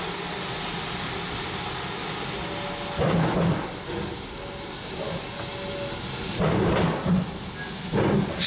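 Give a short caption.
Steam locomotive with a steady hiss of escaping steam, which grows louder.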